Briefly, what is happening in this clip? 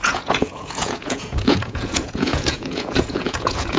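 Close-miked crunching and chewing of fried chicken fingers and french fries, a dense run of irregular crackly bites and chews.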